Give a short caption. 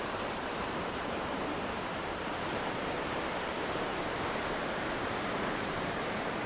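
Ocean surf breaking on a rocky shore.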